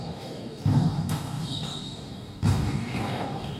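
Volleyball impacts on the wooden court: three sharp thuds over about three seconds, each echoing through the large sports hall.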